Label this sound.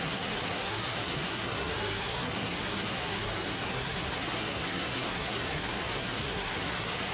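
waterfall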